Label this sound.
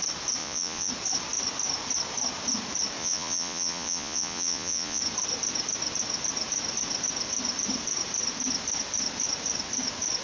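cricket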